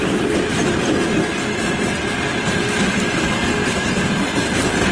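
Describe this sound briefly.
Container freight train behind a VL10 electric locomotive rolling past, a steady rumble of wheels with clickety-clack over rail joints.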